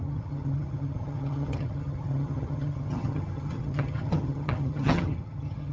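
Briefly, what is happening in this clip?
A pleated furnace filter being slid out of the furnace's filter slot.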